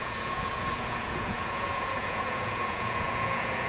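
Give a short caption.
Tobu Noda Line electric train running, its rumble slowly growing louder with a steady high whine.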